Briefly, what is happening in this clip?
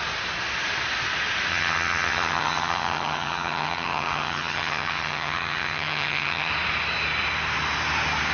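Airbus A320 jet engines on final approach with landing gear down.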